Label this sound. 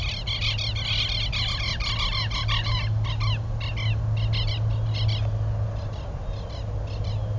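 birds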